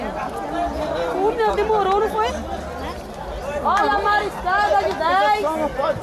Praça Vacareza, Cachoeira - BA, Brasil - Feira, Vendedora de marisco - Market Place, a seafood saleswoman.
Feira, Sábado de manhã, uma vendedora de mariscos de coqueiros.
Market place, saturday morning, a seafood saleswoman.